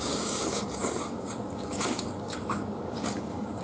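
Someone chewing crunchy fried spring rolls and rice noodles close to the microphone: faint, irregular crisp crunches, a few each second.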